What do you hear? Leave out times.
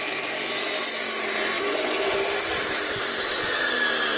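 DeWalt D28715 14-inch abrasive chop saw starting up with a rising whine.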